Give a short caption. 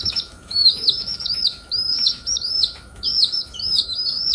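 Several newborn chicks peeping without a break: rapid, high-pitched, overlapping cheeps, each a short arched note.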